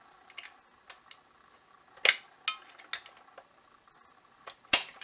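A metal screwdriver clicking and clinking against the stitch-length regulator and buttonhole mechanism inside an opened Singer sewing machine, while the part does not seat. There are a few sharp metallic knocks, the loudest about two seconds in and just before the end.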